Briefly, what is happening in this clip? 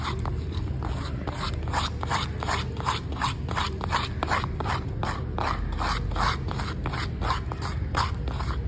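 Spatula scraping around the wall of a rubber mixing bowl, stirring soft dental plaster (Type II gypsum) and water into a smooth creamy mix.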